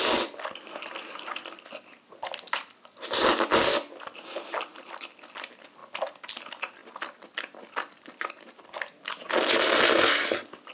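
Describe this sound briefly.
A person eating ramen noodles and rice cakes.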